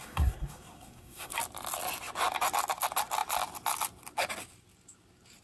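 A thin metal tool scraping and clicking against a die-cast model truck's plastic sliding ramp as it is pried out of its slot: a dull knock about half a second in, then a quick run of scratchy scrapes and small clicks for about three seconds.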